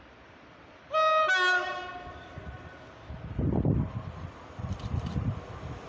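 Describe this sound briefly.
PKP Cargo ET22 electric locomotive sounding its horn.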